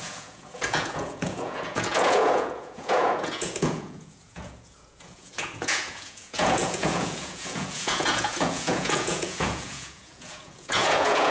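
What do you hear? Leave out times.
Sweet bread dough being divided by hand.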